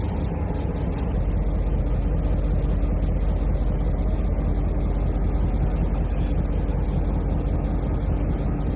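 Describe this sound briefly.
Stationary train locomotive running steadily, a continuous low engine hum.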